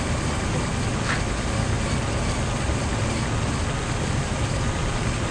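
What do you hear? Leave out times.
Onboard sound of a LEGO Technic RC off-roader driven by two Power Functions L-motors: a steady motor whine and gear noise over the rumble of its tyres rolling on brick pavers.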